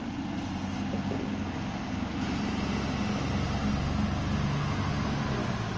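A passing vehicle: a low engine hum that swells over several seconds and then begins to ease off.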